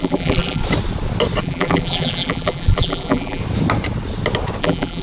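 Hand ratchet clicking in short irregular runs as screws are driven into a kayak's rudder mounting bracket.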